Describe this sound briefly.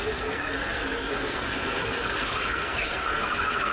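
Small electric motors and gear trains of RC scale off-road trucks whining as they drive through a muddy puddle, the whine wavering in pitch and slowly growing louder.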